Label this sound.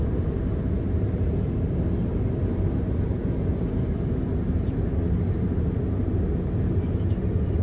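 rumble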